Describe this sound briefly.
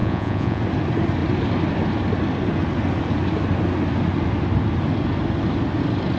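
Steady low rumble of a large Corsica Ferries car ferry's engines as the ship manoeuvres through the harbour.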